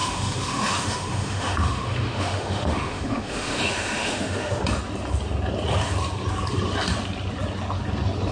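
Minced meat and potato chunks sizzling as they fry in a pot, stirred with a spatula that scrapes through the mixture and knocks sharply against the pot a few times.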